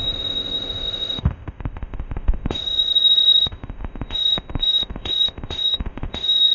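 Doepfer Eurorack VCO square wave with its pitch switched by a square-wave LFO, jumping up and down between a very high-pitched tone and a low buzz of rapid clicks, flipping several times at uneven intervals.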